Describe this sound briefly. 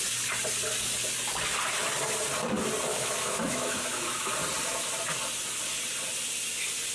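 Kitchen tap running steadily into a stainless steel sink while leafy greens are rinsed and swished by hand in a bowl.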